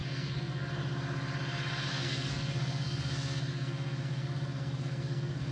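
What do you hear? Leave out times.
Diesel locomotive engines of a Union Pacific freight train running at a steady, unchanging pitch.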